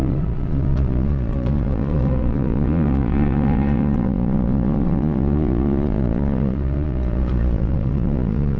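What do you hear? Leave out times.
VW Golf 7.5 GTI TCR's turbocharged 2.0-litre four-cylinder engine heard from inside the car at track speed, its pitch climbing under acceleration, dropping under braking and stepping at gear changes, over steady tyre and wind noise.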